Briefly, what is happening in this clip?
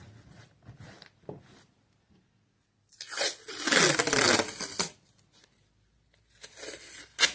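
Wide masking tape being pulled off the roll, torn into strips and pressed onto a planter pot. Short tears and rustles come first.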